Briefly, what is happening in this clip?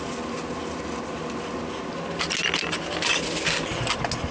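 Small metal automatic-transmission parts being handled on a metal workbench: irregular clinks, clicks and short rattles of metal on metal, with occasional scrapes. A faint steady hum runs underneath.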